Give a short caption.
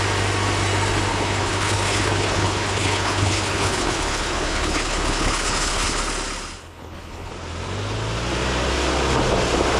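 Daihatsu Rocky 4x4's engine revving up and down several times while pushing through deep water and mud.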